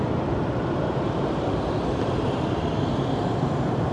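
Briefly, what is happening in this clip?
Steady road noise of scooter and car traffic heard while riding through a city street, with short high horn beeps a few times.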